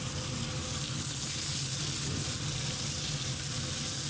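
Chicken fillets sizzling in a hot ribbed grill pan, a steady hiss over a constant low machinery hum.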